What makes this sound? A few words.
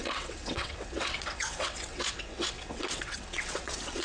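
handheld fan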